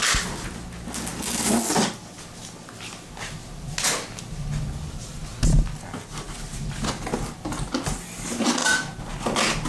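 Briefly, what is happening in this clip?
Large cardboard box being opened by hand: cardboard flaps and lid pulled, scraping and rubbing in irregular bursts.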